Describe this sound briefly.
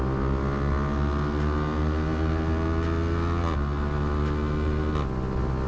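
Yamaha R15M's single-cylinder engine pulling hard under acceleration, its pitch rising steadily.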